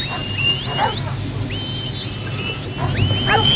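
Sheepdog-trial recording played through loudspeakers: a shepherd's whistled commands, a series of high whistles that each rise quickly and then hold, with a few short lower calls between them. A steady low hum runs underneath.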